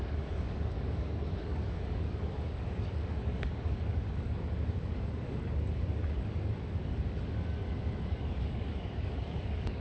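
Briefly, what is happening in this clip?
Outdoor background noise: a steady low rumble.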